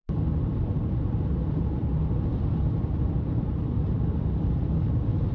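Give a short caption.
Steady low road and engine rumble inside the cabin of a 2021 VW T6.1 Transporter camper van on the move.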